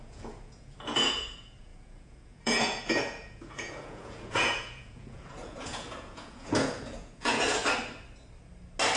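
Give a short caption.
Kitchen dishes and a glass bowl clinking and knocking as they are handled and set down: about a dozen separate knocks and clinks, a few ringing briefly.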